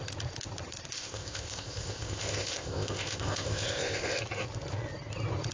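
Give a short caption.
Fire crackling: many irregular sharp pops and snaps over a low steady rumble.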